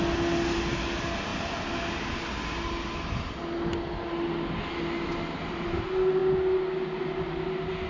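ÖBB Cityjet, a Siemens Desiro ML electric multiple unit, running, with a continuous rumble and a steady electric whine that rises slightly about five and a half seconds in.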